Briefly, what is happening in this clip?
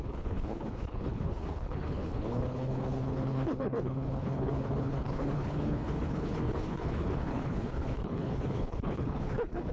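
Wind buffeting the helmet microphone over a motor scooter's engine running at highway speed.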